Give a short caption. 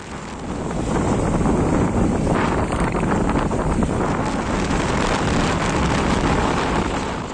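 Wind rushing over the microphone of a moving vehicle, with road and engine noise underneath.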